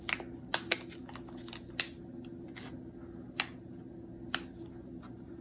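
Light, scattered clicks and plastic crinkles from a clear plastic packet of resin flower cabochons being handled and turned over, the resin pieces knocking together inside. About seven sharp taps, mostly in the first half, all faint.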